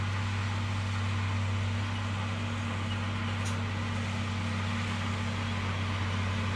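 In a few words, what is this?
bulldozer engine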